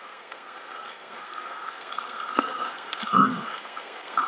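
Lake water lapping and gurgling at the surface right by the microphone, with louder gurgles about three seconds in and again near the end.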